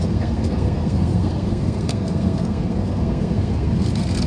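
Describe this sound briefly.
Airbus A320 cabin noise through landing: a steady rush of airflow and engines.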